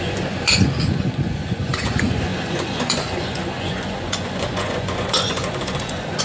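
Metal spoon clinking and scraping against a plate: one sharp clink about half a second in, then a few lighter ones.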